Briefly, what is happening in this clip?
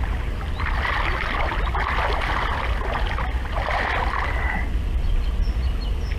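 A hooked wels catfish splashing at the surface in the shallows while being played from the bank, in several irregular bursts of splashing, over a steady low rumble.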